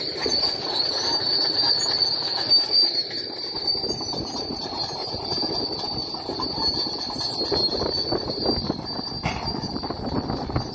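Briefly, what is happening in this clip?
Caterpillar crawler bulldozer at work pushing gravel: diesel engine running under load while its steel tracks squeal and clank.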